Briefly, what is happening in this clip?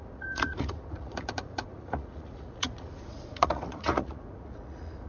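Daihatsu Move Custom's small engine idling in the cabin.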